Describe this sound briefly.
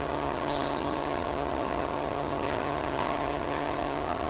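A steady hum of several held tones over faint room hiss, with a few faint ticks.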